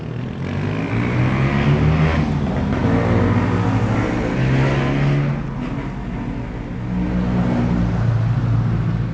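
Motor vehicle engines passing close by on a highway: a loud engine revs with its pitch rising and falling in the first half, then runs steadier and lower toward the end.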